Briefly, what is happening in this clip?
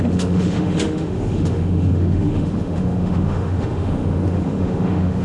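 Moving gondola cabin of a cableway heard from inside: a steady low drone.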